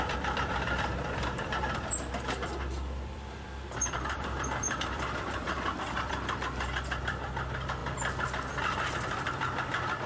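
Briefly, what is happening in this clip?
Diesel engine of a Komatsu D20P mini bulldozer running steadily at work.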